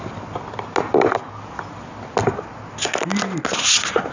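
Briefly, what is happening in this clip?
Irregular metal clicks, taps and scrapes from hand tools working on a valve spring compressor and the compressed valve spring, retainer and keepers of a big-block V8's valvetrain. They come singly and in short clusters, with quiet gaps between.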